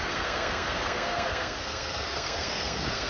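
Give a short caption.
Heavy rain pouring down steadily, a dense unbroken hiss.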